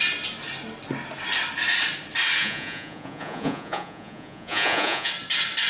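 Metal wire pastry blender chopping down through butter and flour, its wires scraping and clinking against a stainless steel bowl in quick, irregular strokes. There is a short lull in the middle, and the loudest clank comes about five seconds in.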